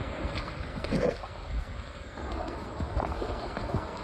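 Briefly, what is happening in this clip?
Shallow creek water running over rocks, a steady rushing, with a few low thumps on the microphone.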